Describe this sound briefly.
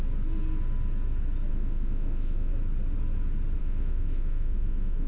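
London double-decker bus in motion, heard from inside: a steady low rumble of engine and road noise.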